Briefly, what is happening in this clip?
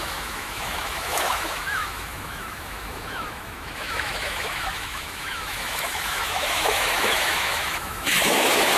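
Ocean surf.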